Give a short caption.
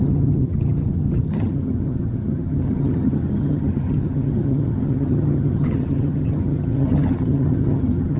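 Ford Transit minibus on the move, heard from inside the cabin: a steady low engine and road rumble, with occasional rattles and knocks.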